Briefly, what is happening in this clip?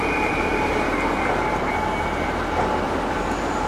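Electric commuter train on the rails.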